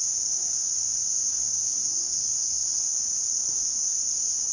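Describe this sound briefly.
Steady, loud chorus of insects, a continuous high-pitched buzz that does not change.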